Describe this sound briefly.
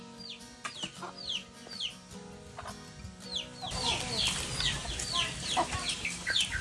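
Rice noodles being stir-fried and tossed in a steel wok, sizzling, with metal tongs clicking against the pan.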